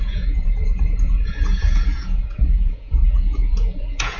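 Small clicks and scratchy rubbing from tools and parts being handled at a repair bench, over low thumps of handling noise. There are two heavier bumps about two and a half seconds in.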